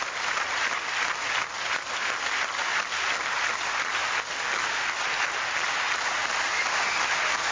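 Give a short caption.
Audience applauding, a dense, steady clapping that is sustained without a break.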